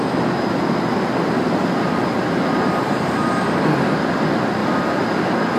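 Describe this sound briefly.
Steady roar of Manhattan street traffic heard from high above the avenue: an even, blended din with no single vehicle standing out.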